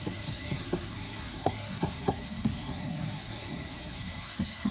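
Small hammer tapping lightly and repeatedly on the end of a stick-welding electrode, chipping off its flux coating: about a dozen sharp, uneven taps. A low steady hum runs underneath.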